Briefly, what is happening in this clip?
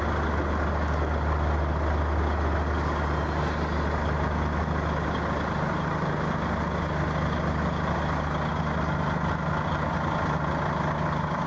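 DAF 95XF.430 tractor unit's straight-six diesel idling steadily.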